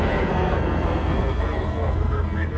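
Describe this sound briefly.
Loud, steady helicopter engine and rotor noise, with a deep hum under it.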